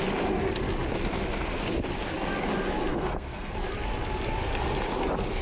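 Wind buffeting the microphone over the rumble and rattle of an electric mountain bike ridden fast on a dirt trail, with two sharp knocks from the bike about one and a half and three seconds in.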